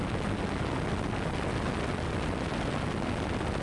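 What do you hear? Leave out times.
A DJI F550 hexacopter's brushless motors and propellers buzzing steadily in flight, heard through the GoPro mounted on it, with wind rushing over the microphone.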